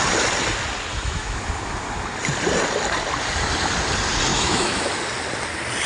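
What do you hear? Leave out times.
Small waves washing up on a sandy beach.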